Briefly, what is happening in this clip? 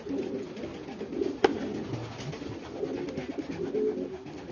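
Homing pigeons cooing continuously, low wavering calls overlapping one another.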